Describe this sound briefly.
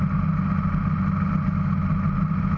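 Motorcycle engine running steadily at cruising speed, with wind and road noise, heard from a camera mounted on the bike behind its windscreen.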